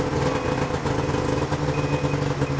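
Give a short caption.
Yamaha VK540 snowmobile's two-stroke twin engine being started: a first short run, a brief drop-out.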